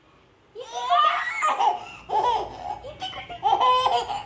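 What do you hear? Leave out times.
Baby laughing.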